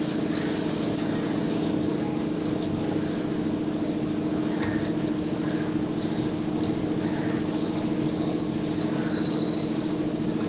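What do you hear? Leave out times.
Spoonfuls of dosa batter sizzling as they deep-fry in hot oil in an iron kadai, with a few light clinks of a steel spoon against the pan and a steady hum underneath.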